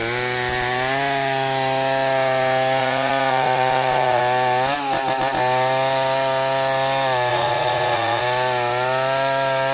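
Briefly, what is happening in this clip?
Stihl 070 two-stroke chainsaw ripping a log lengthwise into planks, running steadily under load with brief dips in engine speed.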